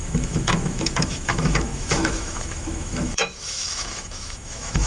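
Hand tools working a fuel-tank mounting nut loose: scattered light metal clicks and taps, with one sharper click about three and a half seconds in and a low thump near the end.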